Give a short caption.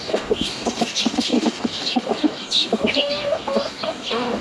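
A flock of backyard chickens clucking steadily as they feed on scattered bread, with many quick high-pitched ticks throughout.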